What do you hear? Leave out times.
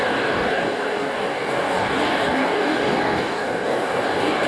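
EU07 electric locomotive departing and passing close by.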